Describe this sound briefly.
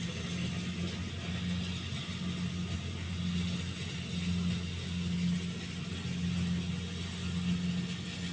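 Kubota rice combine harvester running as it cuts and threshes, a steady mechanical whirring over a low hum that swells and dips unevenly.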